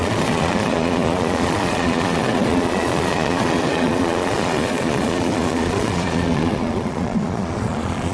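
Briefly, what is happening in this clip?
An SNCF BB 22200 electric locomotive hauling passenger coaches passes close by with steady wheel-on-rail noise.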